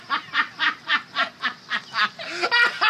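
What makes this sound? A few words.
goose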